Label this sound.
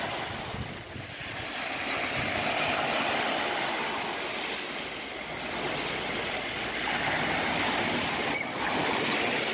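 ocean waves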